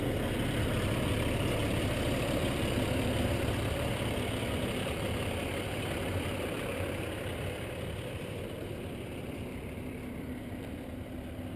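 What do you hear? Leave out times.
Snowplow truck's engine running steadily.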